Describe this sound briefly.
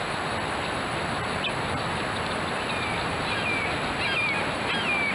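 A bird calling.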